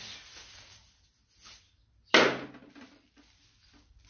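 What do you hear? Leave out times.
Plastic bag rustling as it is handled and packed with meat.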